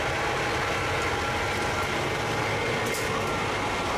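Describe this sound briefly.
Steady running noise of a moving passenger train heard from inside the coach: a continuous rumble of wheels on rail.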